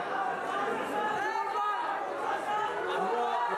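Crowd chatter: many voices talking over one another in a large hall.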